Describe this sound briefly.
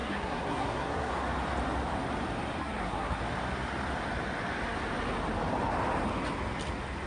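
Heavy diesel trucks idling close by: a steady low engine rumble under a constant wash of noise.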